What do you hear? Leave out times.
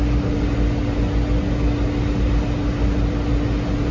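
A steady machine hum: one constant mid-pitched tone over a low rumble and an even hiss, with no change throughout.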